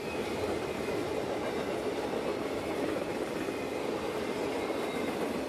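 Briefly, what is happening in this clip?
A freight train's cars rolling steadily past close by: a constant rumble of steel wheels on rail with clickety-clack over the rail joints.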